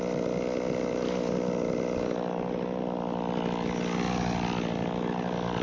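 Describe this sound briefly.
Stihl chainsaw revved hard and cutting.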